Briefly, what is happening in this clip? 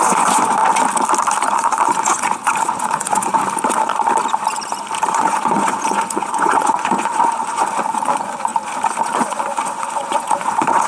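Water rushing and splashing along the hull of a heeled sailboat under way, with wind on the microphone.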